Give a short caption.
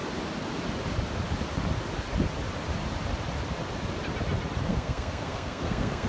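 Ocean surf breaking on a beach as a steady wash of noise.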